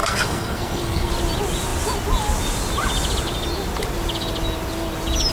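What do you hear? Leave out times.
Scattered songbird chirps and short whistles over a light outdoor rumble.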